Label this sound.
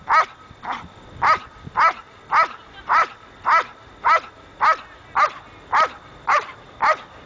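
dog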